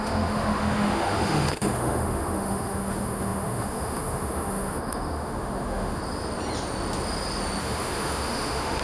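Forest ambience of insects buzzing in a steady high tone over a low steady hum, with one brief click about five seconds in.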